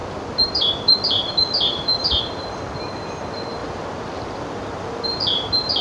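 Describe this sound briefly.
A songbird singing the same short phrase over and over.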